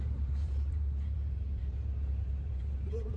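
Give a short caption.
Loud, steady low rumble of a moving passenger van heard from inside the cabin: engine and road noise, with faint voices under it.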